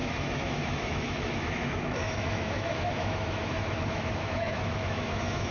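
Band sawmill machinery running steadily, a continuous drone with a steady whine over a low hum.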